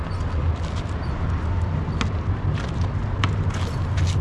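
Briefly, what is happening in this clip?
Outdoor pickup basketball on an asphalt court: scattered sharp taps from players' footsteps and the ball bouncing, over a steady low rumble.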